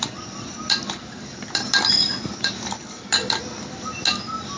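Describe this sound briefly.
Metal muddler pounding lemon slices, mint and sugar in a tall drinking glass.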